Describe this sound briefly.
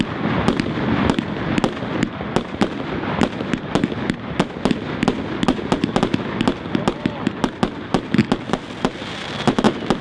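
Fireworks display: a fast, irregular string of bangs and crackles from bursting aerial fireworks.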